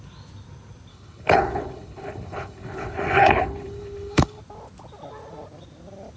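A hen pecking at the phone's lens: a few sharp taps of the beak, the sharpest about four and a half seconds in, with a scuffling burst just before it. Faint low clucking sounds between the taps.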